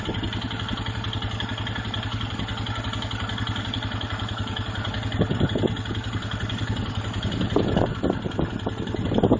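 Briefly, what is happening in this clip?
ATV engine idling steadily with a low, even hum.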